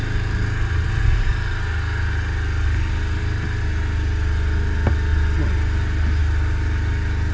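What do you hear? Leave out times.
Small motorcycle engine running steadily at low revs, a constant low hum, picked up muffled through an action camera's built-in microphone.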